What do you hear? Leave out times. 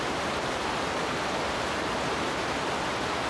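Rushing river current running fast over rocks, a steady, unbroken rush of water.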